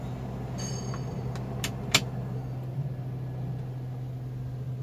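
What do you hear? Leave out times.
Low, steady droning hum inside the cabin of a Toyota Rush standing with its engine idling. This is the rumbling drone the owner is tracing.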